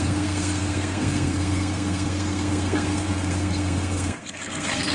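Heavy diesel engine running steadily at a low idle, a constant low hum with a steady tone above it, cutting off abruptly about four seconds in.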